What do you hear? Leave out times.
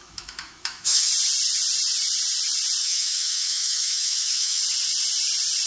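Pressure cooker whistle blowing: the weight on the vent clicks a few times.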